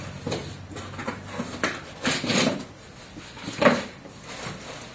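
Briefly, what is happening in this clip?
Irregular knocks and clatters of parts and tools being handled.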